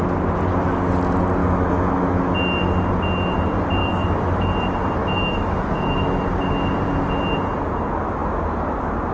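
A vehicle's reversing alarm beeping, about eight evenly spaced high beeps at roughly one and a half a second, starting about two and a half seconds in and stopping near the end, over a steady low engine rumble.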